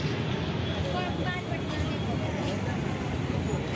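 Street traffic at a busy road junction: a steady low rumble of passing vehicle engines, with voices in the background.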